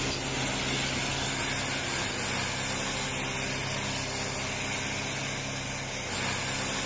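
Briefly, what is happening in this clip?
Tractor diesel engines running steadily under load while hauling heavily laden trolleys along a muddy track.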